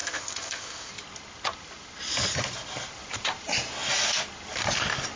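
Scattered light clicks and short rustles of a handheld camera being picked up and moved, with a sharper knock near the end.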